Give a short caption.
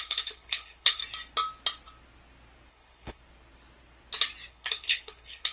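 Metal spoon clinking and scraping against a blender jug while scooping thick avocado milk out of it, in two bursts of quick clinks.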